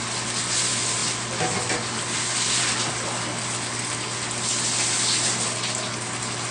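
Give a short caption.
Chicken and pork adobo simmering and sizzling in its sauce in a nonstick wok, an even bubbling hiss, over the steady low hum of the induction cooker.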